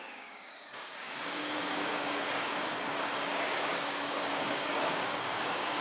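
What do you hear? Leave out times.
Active 2.0 electric pressure washer spraying, rinsing Wet Coat spray sealant off a car's wheels: a loud, steady hiss of the water jet over the pump motor's hum.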